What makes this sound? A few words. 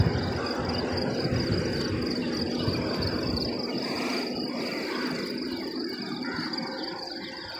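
insect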